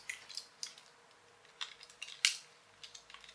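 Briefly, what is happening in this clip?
Handling noises from a Nikko RC Mini Cooper toy's plastic chassis as it is turned over and its receiver compartment is worked with a small screwdriver: irregular sharp clicks and taps, a few louder knocks, over a faint steady hum.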